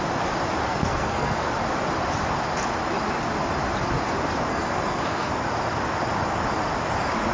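Steady outdoor rumble of distant vehicle noise, with a very high-pitched insect trill that comes and goes in pulses of about a second with short breaks. A single sharp click sounds about a second in.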